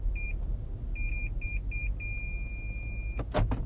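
Lexus RX 450h parking-sensor warning beeping in the cabin in reverse: single high beeps about a second apart quicken and merge into a steady tone for about a second, the sign of an obstacle very close behind. The tone cuts off and two sharp clicks follow.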